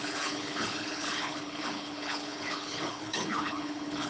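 Metal spatula stirring a thick potato and radish-pod curry in a stainless steel kadai, scraping the pan over a light sizzle, with a sharp scrape against the metal about three seconds in.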